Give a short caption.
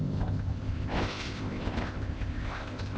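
Yamaha Enduro 15 two-stroke outboard motor running steadily, driving a small open boat under way, with wind buffeting the microphone and water rushing and splashing along the hull.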